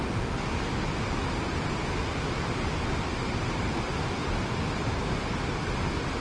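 Mountain stream rushing steadily, running high with extra water.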